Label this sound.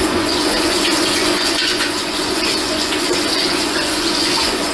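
simmering liquid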